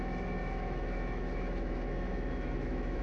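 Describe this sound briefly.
John Deere 2038R compact tractor's three-cylinder diesel engine running steadily while pulling a chain harrow drag across pasture.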